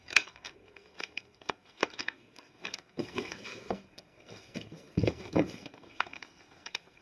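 Plastic Nerf Mega Cyclone Shock blaster being handled: irregular clicks and taps with some crinkling, and a duller knock a little after four and a half seconds in.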